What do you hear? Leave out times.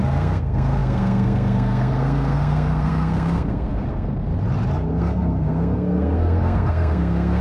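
Tuff truck's engine heard from inside the cab, revving up and dropping back over and over as the throttle is worked on a rough dirt course, over steady road and chassis noise.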